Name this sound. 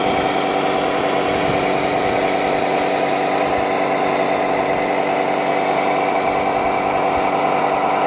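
engine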